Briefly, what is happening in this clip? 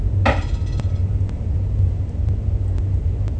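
Steady low hum.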